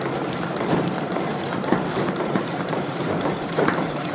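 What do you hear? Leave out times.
Galaxo PRO780LB folder-gluer running at speed, its belts feeding crash-lock-bottom cartons through: steady machine noise with a fast, even clicking.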